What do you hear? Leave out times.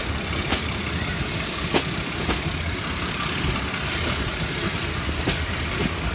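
Passenger train running at slow speed, heard from an open carriage window.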